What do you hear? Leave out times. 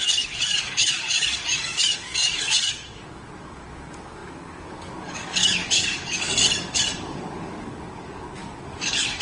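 Green parakeets (maritacas) screeching in bouts of rapid, harsh, repeated calls.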